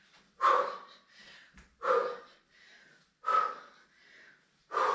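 A person breathing hard from exertion during fast lunges: four forceful exhales, evenly spaced about a second and a half apart, with quieter inhales between.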